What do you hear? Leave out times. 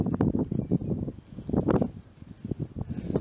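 Wind buffeting the microphone in uneven low bursts.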